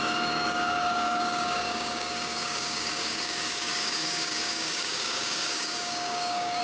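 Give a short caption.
Shark Rocket DuoClean stick vacuum running with a steady high whine, its powered head pushed over a shag rug scattered with rice.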